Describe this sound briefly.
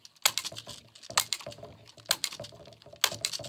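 Multi-pump pneumatic pellet rifle being pumped up to charge it for a shot.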